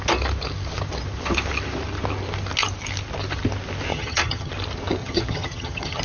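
Close-up chewing and mouth sounds of people eating steamed siomai dumplings, with a few short sharp clicks scattered through, two of them louder than the rest, about three and four and a half seconds in.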